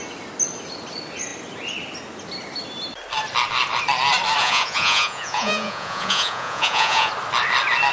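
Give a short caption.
Scattered short bird calls and chirps, several falling in pitch, with a few sharp clicks.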